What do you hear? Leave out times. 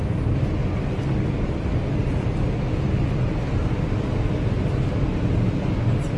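Steady low rumble of a nearby Tirrenia car ferry's engines as it gets under way to leave the harbour.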